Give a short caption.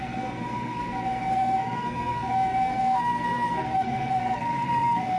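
A two-tone siren alternating between a lower and a higher pitch in a steady hi-lo pattern.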